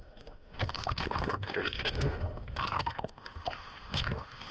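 Water gurgling and sloshing around an action camera moving underwater, in irregular bursts, with a sharper splash just after four seconds as the camera reaches the surface.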